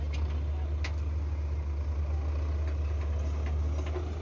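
Belarus tractor's diesel engine idling steadily, a deep even drone, with a few light clicks about a second in and near the end.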